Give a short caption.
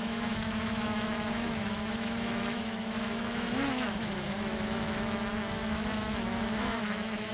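Small multirotor drone's electric motors and propellers whining steadily, the pitch wobbling briefly now and then as it manoeuvres.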